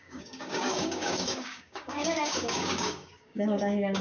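A woman's voice, mostly speech, starting clearly near the end, with two short hissing, scratchy noises earlier on.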